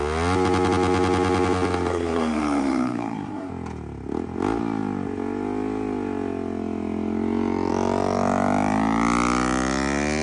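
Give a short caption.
Motorcycle engine revving hard again and again, its pitch climbing and dropping many times over.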